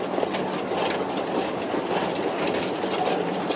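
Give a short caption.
2 ft gauge narrow gauge train running slowly along the track, heard from on board: a steady rumble of wheels on rail with scattered clicks and knocks.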